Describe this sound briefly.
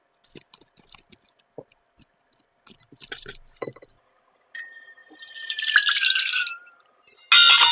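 Soft rustling and crinkling as napa cabbage leaves are handled and thin beef brisket slices tucked between them.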